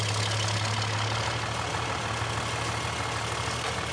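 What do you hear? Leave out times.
Farm tractor engines running steadily.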